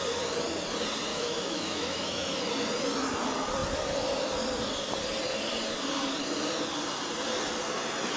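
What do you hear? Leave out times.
ECOVACS DEEBOT N79 robot vacuum cleaning in auto mode: a steady whir of its suction fan and brushes, with a few faint clicks.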